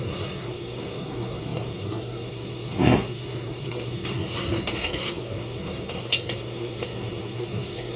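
Steady electrical hum from an arc welding machine, with a few brief knocks, crackles and a sharp click as metal is handled, the loudest click a little past the middle.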